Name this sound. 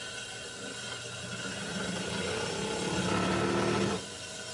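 sewing machine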